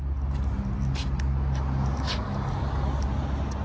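A motor vehicle's engine running close by: a steady low rumble that eases a little near the end, with a few light clicks over it.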